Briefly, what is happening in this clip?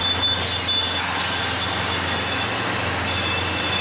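Amtrak bi-level passenger train rolling slowly past on steel wheels, a steady low rumble throughout.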